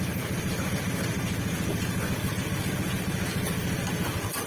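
An engine idling with a steady low, fast-pulsing hum that stops a little before the end. Just after it stops come a few sharp metallic clicks, the loudest sounds here, as metal parts are handled while the new ball joint is fitted.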